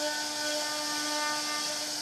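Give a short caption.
CNC router spindle running and carving a wooden panel: a steady whine over the hiss of the bit cutting, the whine fading and returning now and then as the cut changes.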